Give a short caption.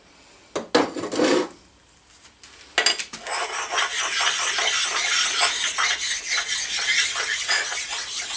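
A flat bench stone rubbed back and forth along the cast-iron ways of an Atlas 10F lathe, a continuous dry scraping, stoning down rough spots on the ways.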